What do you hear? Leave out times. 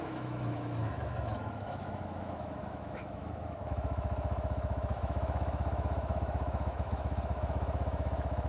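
250cc single-cylinder motorcycle engine (Zongshen RX3 type) running steadily at low speed.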